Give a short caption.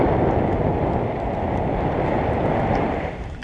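Airflow rushing over the microphone of a camera on a tandem paraglider in flight.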